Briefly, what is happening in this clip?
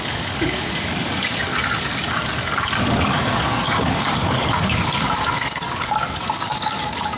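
Petrol poured in a steady stream from a plastic jug into the inside of an upturned plastic Jaguar XK8 headlight unit.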